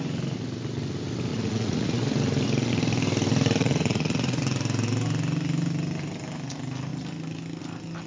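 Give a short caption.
A motor vehicle's engine passing along the street.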